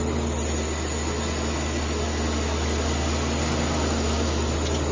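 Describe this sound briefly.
Baker Model 3665D portable bandsaw mill running steadily, its band blade sawing lengthwise through a squared log, with an even hum and a high hiss.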